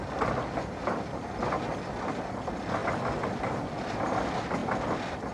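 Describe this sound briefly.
Steam traction engine running as it drives slowly forward: a steady mechanical clatter of its gearing and steel lugged wheels, with many irregular knocks.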